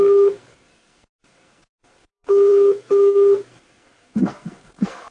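Telephone ringback tone from a mobile phone's speaker on an outgoing call waiting to be answered: two double rings, each two short steady beeps, about three seconds apart. A few faint knocks follow near the end.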